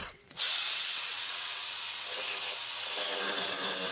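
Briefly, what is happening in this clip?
Corded jigsaw cutting a circle out of thin galvanized sheet metal, its motor running with a steady whine and rasp.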